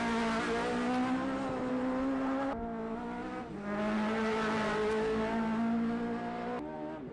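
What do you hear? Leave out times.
Race car engine revving hard around a tight circuit, its pitch climbing under acceleration and falling sharply as the driver lifts and brakes for corners, over and over. The sound changes abruptly a few times as one pass gives way to another.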